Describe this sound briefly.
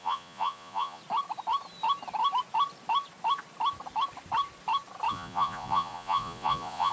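White-breasted waterhen (ruak-ruak) calling.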